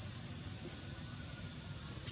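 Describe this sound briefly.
A steady, high-pitched chorus of insects droning without a break, over a low rumble.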